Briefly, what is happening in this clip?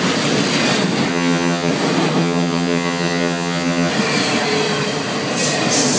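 Freight cars of an intermodal train, loaded with truck trailers, rolling past at speed with steady wheel-on-rail noise.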